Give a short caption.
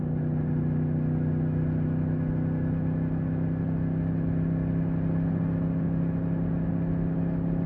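2020 Yamaha MT-10's crossplane inline-four engine running steadily on the move.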